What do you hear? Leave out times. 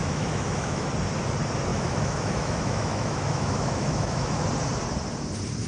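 Wind buffeting the microphone over the sound of sea water against a seawall.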